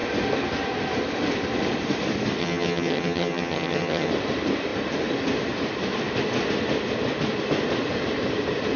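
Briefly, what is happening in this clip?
Trenitalia E464 electric locomotive pulling away from a stop with a passenger train, its traction equipment giving steady high whining tones and a rising motor whine as it accelerates.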